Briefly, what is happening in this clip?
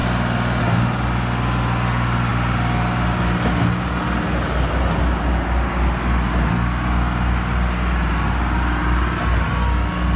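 Diesel engines of a volumetric concrete mixer truck and a concrete pump truck running steadily while concrete is mixed and pumped, a continuous low hum.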